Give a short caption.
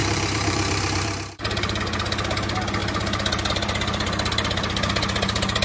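Tractor engine running at a steady, knocking idle.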